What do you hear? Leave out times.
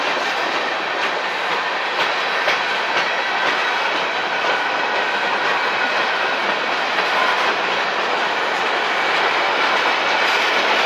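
Freight train cars rolling past, steel wheels clicking over the rail joints in a steady continuous rumble.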